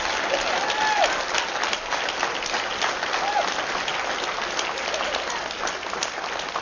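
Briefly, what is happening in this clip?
Congregation applauding, many hands clapping together.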